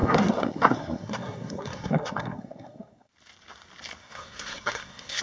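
Footsteps on a rocky dirt trail, irregular scuffs and clicks that fade, drop out to dead silence about two and a half seconds in, then resume faintly near the end.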